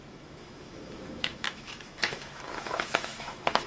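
A page of a paper catalogue being turned by hand: paper rustling and crinkling with several sharp flicks, starting about one and a half seconds in.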